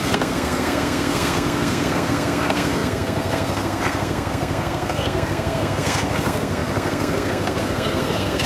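A steady low mechanical drone, like an engine running, with a fast even pulse. A few faint knocks and short high chirps sound over it.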